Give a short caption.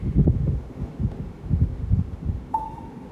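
Soft, irregular knocks and bumps as small glass jars and a dropper bottle are handled on a countertop.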